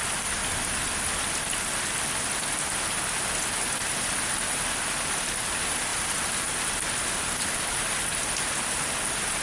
passing thunderstorm ... passing geese ... Olympus LS 12 integral mics ... balanced on window frame ... pink-footed geese very distant at 02.40 - 04.20 ... passing traffic etc ...